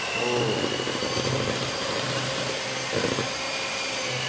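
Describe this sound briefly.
Cosmos electric hand mixer running steadily, its beaters churning thick raw fish paste for tekwan in a plastic bowl, with a steady high motor whine and a few short knocks.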